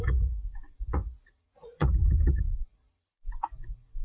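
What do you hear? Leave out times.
Computer keyboard keys and mouse buttons clicking in small scattered clusters.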